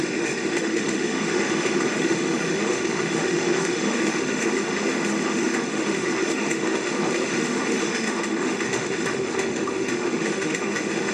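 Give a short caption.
Steady mechanical running noise that keeps going evenly without a break.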